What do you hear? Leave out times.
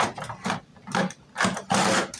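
Plastic extension socket box being taken apart by hand: a string of irregular clicks and knocks as its plastic housing and parts come apart and are set down.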